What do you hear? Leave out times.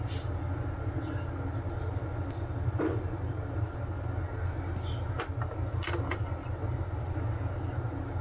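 Steady low rumble, with a few light clicks and short scrapes of small plastic figure parts being handled.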